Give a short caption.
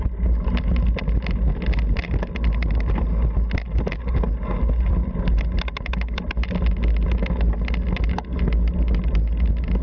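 Mountain bike riding fast over rough dirt singletrack, heard through a bike-mounted action camera: a loud, steady low rumble of wind buffeting and tyre noise, broken by frequent rattles and knocks as the bike goes over stones and ruts.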